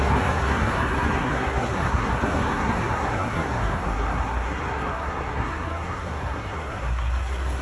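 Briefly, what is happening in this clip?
Street traffic below: a vehicle passes.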